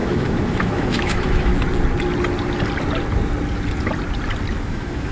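Small lake waves lapping and sloshing against riprap rocks at the waterline, a steady watery wash with a few light clicks.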